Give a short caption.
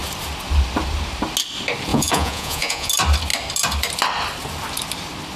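Short ratchet clicking and the socket and wrench clinking against metal as the lower 12 mm alternator mounting bolt is loosened.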